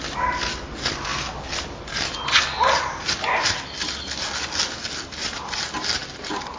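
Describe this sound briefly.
Metal hand tools clicking and knocking against engine timing-belt parts.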